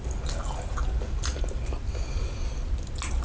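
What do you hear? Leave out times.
Close-up chewing and mouth sounds of a person eating rice and side dishes by hand, with many short sharp clicks and smacks throughout.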